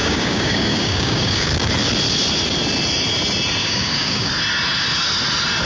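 Loud, steady rush of wind and road noise on a phone microphone held out of a moving car's window.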